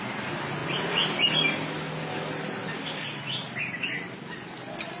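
Birds chirping: short, high-pitched chirps repeated every second or so over steady background noise.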